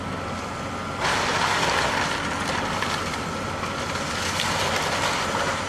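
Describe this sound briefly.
Tracked excavator running steadily with a constant whine while it tears down a wood-frame house.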